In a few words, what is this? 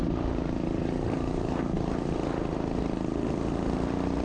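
engine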